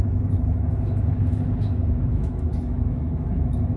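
Bus engine running steadily, heard from inside the passenger cabin as a low hum, with a few faint clicks and rattles over it.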